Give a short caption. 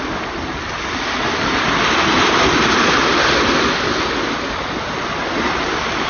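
Small ocean waves breaking and washing up on a sandy beach.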